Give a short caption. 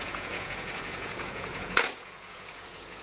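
Ford F-250 pickup's engine running steadily.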